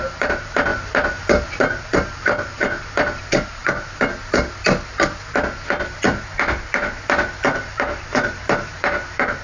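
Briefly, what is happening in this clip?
Wooden pestle pounding papaya salad in an earthenware Thai mortar (krok).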